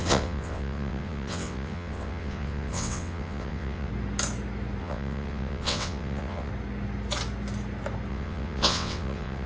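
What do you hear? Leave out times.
Cylinder-arm sewing machine stitching a leather bag in rapid runs of stitches.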